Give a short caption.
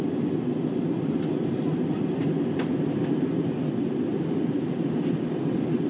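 Steady cabin roar of an Airbus A321 airliner in flight after take-off, engine and airflow noise heard from inside the cabin.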